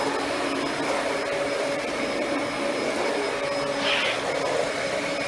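Dyson DC14 Animal upright vacuum's 12-amp motor running steadily, a constant whine over the rush of air, as it cleans a tile floor with its brush roll switched off for bare floors.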